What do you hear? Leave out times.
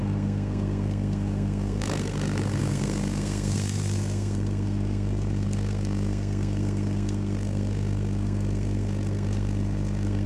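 High-voltage transformer powering a bare microwave-oven magnetron, humming with a steady mains buzz.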